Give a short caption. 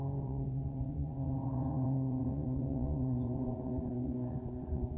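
A vehicle engine running at steady speed: a steady hum of several pitches over a low rumble.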